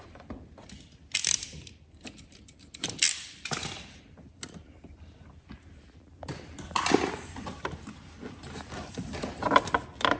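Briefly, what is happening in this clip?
Hands working a corrugated plastic vent hose and its plastic fittings in a toilet cassette compartment: irregular clicks, knocks and rustles.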